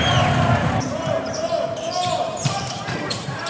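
Basketball arena ambience: a steady crowd murmur with indistinct voices, and faint short knocks of a ball bouncing on the court.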